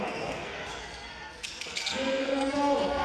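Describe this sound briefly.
Live basketball play in a gym: a basketball bouncing on the hardwood floor as it is dribbled.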